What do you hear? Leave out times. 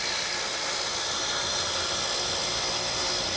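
Festool track saw running steadily under load as it rips lengthwise through a thick black walnut slab along its guide rail.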